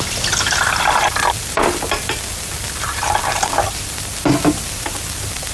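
Tea poured into a cup in two goes, first from a small teapot and then from a kettle, with two sharp knocks about one and a half and four and a half seconds in, the first the loudest.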